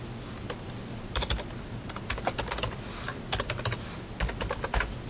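Typing on a computer keyboard: a quick run of keystrokes starting about a second in and ending shortly before the end.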